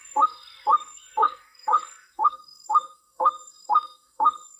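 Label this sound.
waterhen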